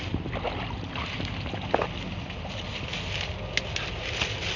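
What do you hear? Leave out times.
Footsteps and rustling as someone pushes through dry leaves and undergrowth, with a few sharp snaps.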